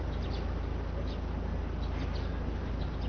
Birdsong sound, Sitting beside the road, Quiet little town, Traffic Sound, Very hot weather
Zoom H2n MS+XY